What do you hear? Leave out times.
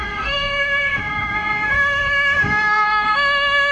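German two-tone emergency sirens (Martinshorn) sounding their alternating high-low notes as fire and rescue vehicles pass, with two or more horns overlapping out of step and traffic noise underneath.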